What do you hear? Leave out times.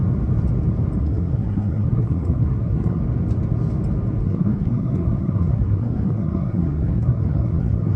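Airbus A340 cabin noise heard from a window seat over the wing on approach: a steady rush of airflow and the hum of its CFM56 turbofan engines, with a faint steady whine above it.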